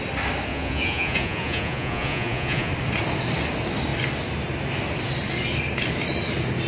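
Small hand hoe chopping into and scraping garden soil, a short stroke every half second or so.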